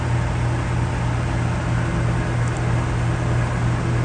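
Steady low hum with an even fan-like hiss from running computer equipment, unchanging throughout.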